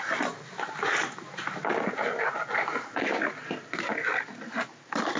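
Stiff black plastic rustling, scraping and knocking as the funnel-shaped mouth of a biogas digester's feed chute is handled and pressed onto the lubed end of its plastic pipe.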